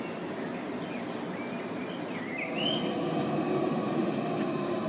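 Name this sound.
tram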